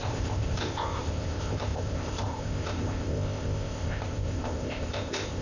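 A metal slotted spoon stirring masala in a large aluminium pot, clinking and scraping against the pot's side at irregular intervals, with two sharp clinks close together near the end, over a steady low hum.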